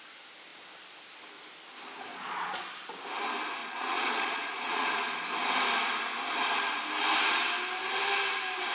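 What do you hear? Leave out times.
CNC router's pneumatic automatic tool change.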